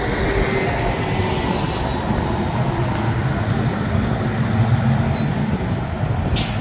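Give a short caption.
A vintage coupe's engine running as the car drives up the road toward the listener.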